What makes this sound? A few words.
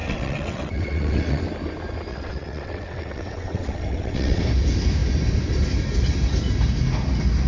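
freight train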